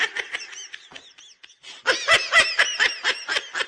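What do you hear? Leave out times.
Baby monkey laughing as it is tickled.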